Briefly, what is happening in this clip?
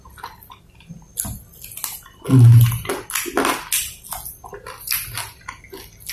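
A person chewing and biting into a fried pepper chicken leg, pulling the meat off the bone, with many irregular wet mouth clicks and smacks.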